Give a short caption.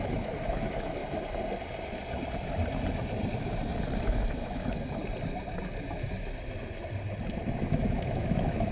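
Muffled underwater sound through a camera housing.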